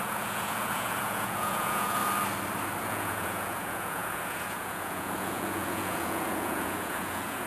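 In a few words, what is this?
ambient noise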